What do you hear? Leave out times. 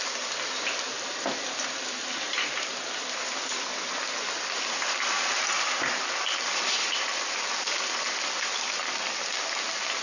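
Tempura-battered pufferfish pieces deep-frying in hot oil in a skillet, with a steady sizzle.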